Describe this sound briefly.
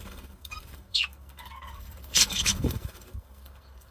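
Budgerigars chirping in short, sharp calls and bouts of fast warbling chatter, with a flutter of wings now and then.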